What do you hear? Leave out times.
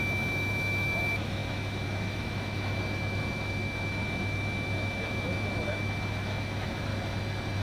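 Hot air seam sealing machine running: a steady blower rush with a thin high whine and a low hum as seam tape is fed through its rollers.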